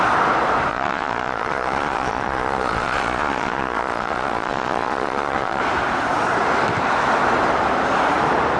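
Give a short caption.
Road traffic passing on a dual carriageway: cars, vans and heavy Scania lorries, a continuous roar of tyres and engines.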